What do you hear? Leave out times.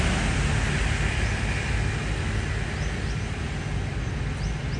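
A motor vehicle passing outdoors.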